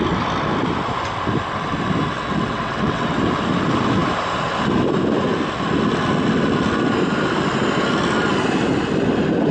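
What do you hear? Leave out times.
Farm tractor's diesel engine running under load as it pushes a pile of soil with a blade, a steady engine note with uneven low surges.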